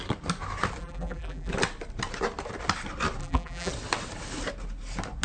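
A small cardboard box being opened by hand and a plastic insert tray slid out of it: scraping and rustling with many small clicks and taps, loudest about three and a half seconds in.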